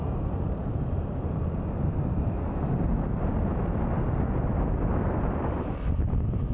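Heavy wind buffeting the microphone of a phone held up on a moving motorbike, a dense low rumble that cuts off abruptly near the end.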